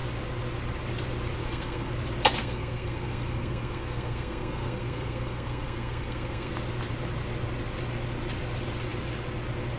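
JR Kyushu 813 series electric train running at a steady pace, heard from inside the car: a constant low rumble with a faint steady whine. One sharp click stands out about two and a half seconds in, with a couple of faint ticks near the end.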